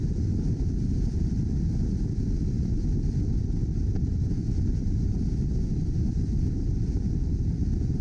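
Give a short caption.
Steady wind and road rumble of a car cruising at freeway speed, picked up by a GoPro mounted on the outside of the car. The noise is even and unchanging, heaviest in the low rumble.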